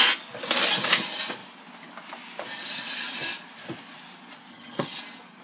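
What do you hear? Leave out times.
Clatter and knocks from handling a Power XL air fryer's basket.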